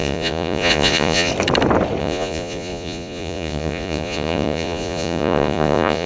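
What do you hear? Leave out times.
Fuji Thrill mountain bike descending dirt singletrack at speed.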